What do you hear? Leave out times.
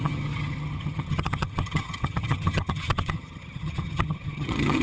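Dirt bike engine revving up and down as it rides a rough dirt trail.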